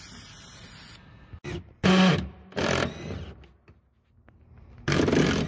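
Cordless 18V impact wrench running in short bursts on fender bolts: one burst about one and a half seconds in and another near the end. It opens with a steady hiss from an aerosol penetrating spray.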